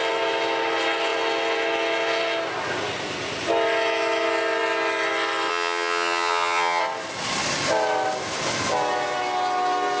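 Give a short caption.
CSX freight locomotive's air horn sounding a series of long, loud blasts as the train approaches.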